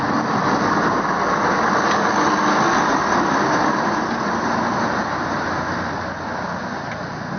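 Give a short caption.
Class 101 first-generation diesel multiple unit's underfloor diesel engines running under power as it pulls away.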